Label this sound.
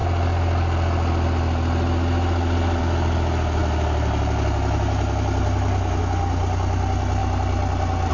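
tractor engine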